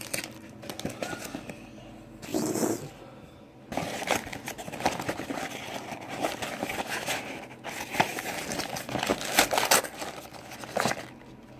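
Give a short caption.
Packaging crinkling and rustling as a small parcel is unwrapped by hand, with scattered sharp clicks and knocks from the box being handled.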